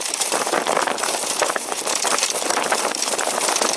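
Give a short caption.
Bicycle rolling along a rough trail, heard from a camera mounted on the bike: a steady mix of tyre noise, rattle and wind.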